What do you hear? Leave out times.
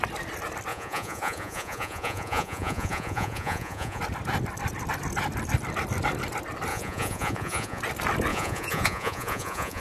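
Long-coated German Shepherd panting fast and steadily, out of breath from running beside a bicycle.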